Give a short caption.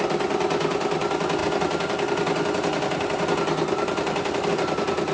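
CNY E900 computerized embroidery machine stitching a design: a fast, steady needle clatter.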